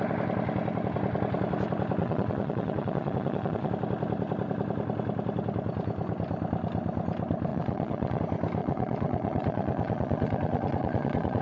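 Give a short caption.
Old Petter diesel engine running steadily under load, driving a tubewell pump by a flat belt, with a fast, even firing beat.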